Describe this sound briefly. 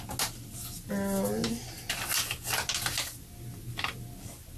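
Light irregular clicks and taps of small plastic measuring cups and spoons as mica powder is scooped and tapped into plastic bowls of soap batter.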